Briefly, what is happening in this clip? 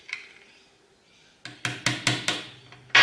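Steel utility-knife blade prying at the seam of a two-part metal die: several bursts of rapid metallic clicking and scraping.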